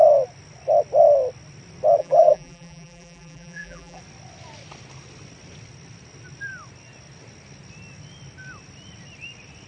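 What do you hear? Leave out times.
Spotted dove cooing.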